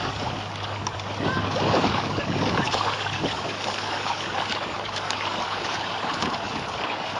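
Harbour water lapping and splashing against the hull of a small sailing kayak, with wind buffeting the microphone. A steady low hum runs underneath.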